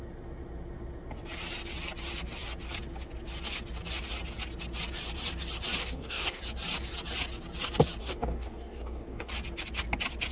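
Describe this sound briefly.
Plastic ice scraper scraping frost off a car windscreen in quick repeated strokes, heard from inside the car through the glass. The strokes come in three runs with two short pauses, over a steady low hum.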